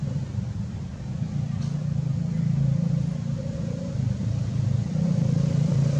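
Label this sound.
engine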